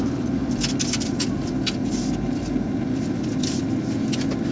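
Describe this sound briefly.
Tepro Toronto overhead gas steak grill's burner running turned up high as it heats, a steady rushing hiss.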